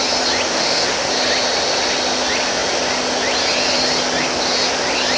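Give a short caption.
Steady insect chorus: a continuous high buzz with repeated short pulsed trills, over a faint steady low hum.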